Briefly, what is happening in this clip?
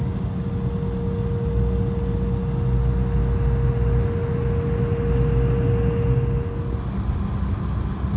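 Steady low cabin rumble of an Embraer E175 regional jet on the ground after landing, its engines or auxiliary power and air conditioning running.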